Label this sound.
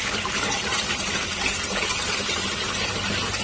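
pond water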